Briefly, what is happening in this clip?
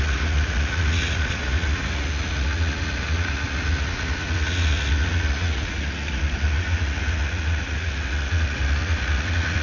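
Yamaha Fazer 250's single-cylinder four-stroke engine running steadily at road speed, with a heavy, even rumble of wind on the microphone.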